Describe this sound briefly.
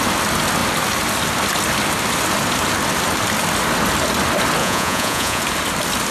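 Steady rain from a subtropical storm falling on trees and a lawn, with a few faint ticks of single drops.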